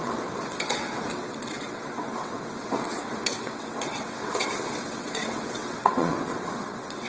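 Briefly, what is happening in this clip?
Spoon clinking and scraping against the inside of a tin can of beef stew as it is eaten straight from the can, in irregular sharp clicks.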